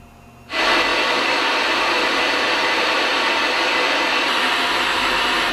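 Loud hiss of static from an old CRT television that has lost its signal. It starts abruptly under a second in and cuts off suddenly near the end.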